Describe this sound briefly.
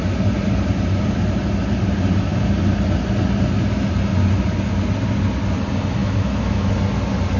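Pakoras frying in a pan of hot oil, a steady sizzle over a steady low mechanical hum.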